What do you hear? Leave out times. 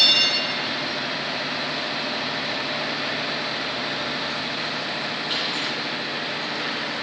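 Hydraulic deep-drawing press working on a stainless steel bowl.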